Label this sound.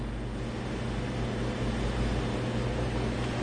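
machine hum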